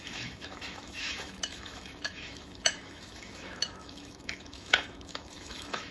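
Wooden chopsticks mixing gravy-covered noodles in a ceramic bowl: a soft, wet stirring noise broken by sharp clicks of the chopsticks against the bowl, about eight or nine times at uneven intervals.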